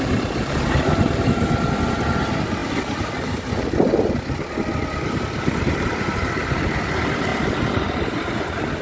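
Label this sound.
backhoe loader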